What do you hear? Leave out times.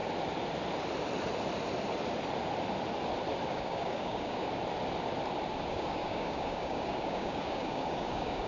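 Fast creek riffle rushing over rocks.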